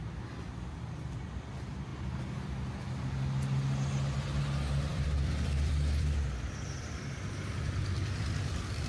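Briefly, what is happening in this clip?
City road traffic.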